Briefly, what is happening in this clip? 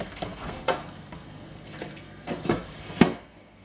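Kitchen handling noises: scattered light clicks and knocks.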